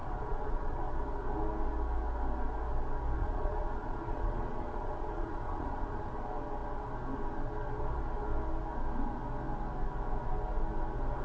Geophone on snall bridge rails.
Utenos apskritis, Lietuva, 26 October 2020